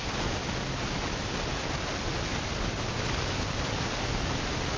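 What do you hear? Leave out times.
42-inch Hunter Low Profile ceiling fan running steadily, a constant whoosh of air from the spinning blades.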